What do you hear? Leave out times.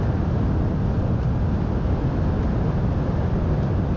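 Steady low road rumble of a car driving, tyre and engine noise heard from inside the cabin, with no distinct events.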